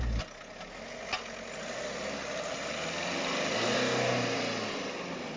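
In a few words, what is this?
car engine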